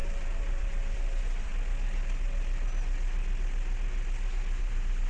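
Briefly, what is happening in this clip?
Steady low rumble of a ship's diesel engine running, with a fast, even throb.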